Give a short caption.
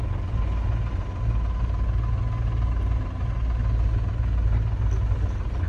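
Heavy diesel earthmoving machinery running steadily at low revs, with a few faint sharp knocks scattered through.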